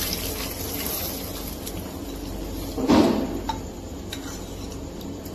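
Steel spoon stirring dal in a stainless steel bowl, clinking against the side several times, with one louder clunk about two and a half seconds in.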